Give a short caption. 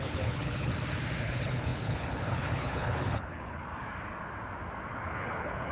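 Jet engines of airliners landing, a steady rumble and hiss in several clips joined by abrupt cuts.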